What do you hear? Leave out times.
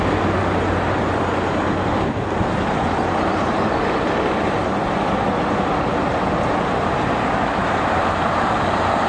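Highway traffic noise: cars and trucks running, with a steady low engine hum.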